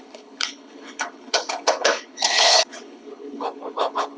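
Small clicks and taps of a hand handling a thin aluminum radiator mounting bracket and its screw, with a short scrape about halfway through.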